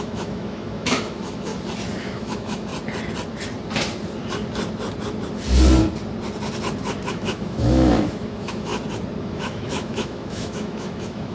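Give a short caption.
Pencil scratching on sketchbook paper in many short strokes as lines are drawn.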